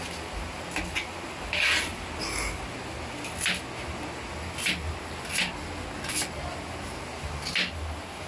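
Kitchen knife chopping on a plastic cutting board: about eight single sharp knocks at irregular intervals, roughly a second apart, the last the loudest.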